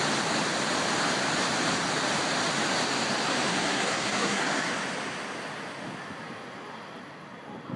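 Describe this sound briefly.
E5 and E3 series Shinkansen, coupled together, passing through the station at speed.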